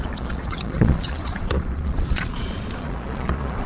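A few sharp knocks and clicks on a plastic sit-on-top kayak, the loudest about a second in, over a low steady wash of water and wind.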